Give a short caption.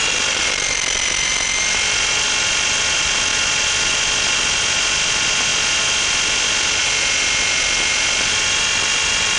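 Electric RC helicopter's motor and rotor whine, heard from the camera on board, over a rush of noise.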